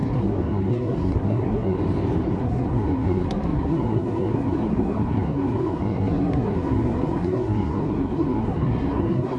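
Cabin noise of a Boeing 737-900ER heard from a window seat as it rolls slowly on the ground, its CFM56-7B engines at idle: a steady low rumble with a faint steady tone above it.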